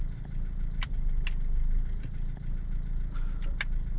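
Car engine idling steadily, heard from inside the cabin, with a few sharp clicks about a second in, half a second later, and near the end.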